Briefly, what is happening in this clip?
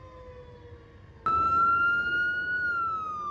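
Fire engine sirens.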